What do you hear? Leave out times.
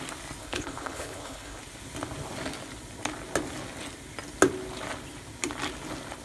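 A pot of crayfish at a rolling boil, giving a steady bubbling hiss, while a ladle stirs them.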